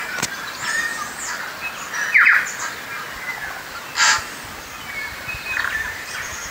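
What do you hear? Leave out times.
Mixed chorus of New Zealand native forest birds calling over one another: many short chirps and whistled notes.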